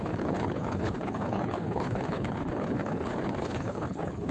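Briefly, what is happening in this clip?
Steady wind rush over the microphone of a Yezdi Adventure motorcycle riding at about 40–50 km/h, with the bike's 334 cc single-cylinder engine running underneath.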